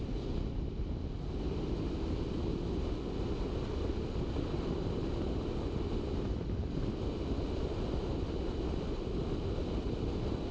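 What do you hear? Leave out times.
Honda CB600F Hornet's inline-four engine running at road speed, heard under heavy wind rumble on a helmet-mounted microphone.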